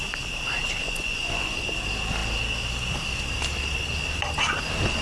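Steady high-pitched chorus of night insects, with a few sharp clicks near the end.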